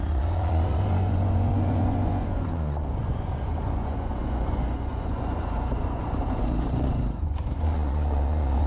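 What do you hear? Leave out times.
Honda Monkey 125's single-cylinder four-stroke engine running while riding, its pitch rising and falling with speed.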